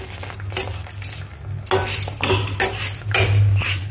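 A metal spatula stirring and scraping thick chutney paste in a metal kadhai, with about five separate scrapes and clinks against the pan. A steady low hum runs underneath.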